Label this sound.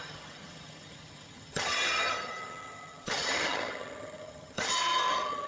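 revolver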